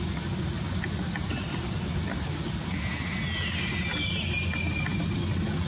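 Forest ambience: insects buzzing steadily on high pitches over a low rumble, with a few scattered clicks and a whistled call that falls in pitch about two and a half seconds in.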